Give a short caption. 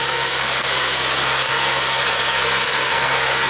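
Tractor engine running steadily under load as it pulls a seven-body moldboard plough through the soil, heard from across the field: a steady hum under a constant hiss.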